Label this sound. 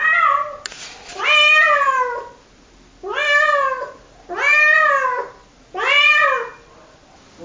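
cat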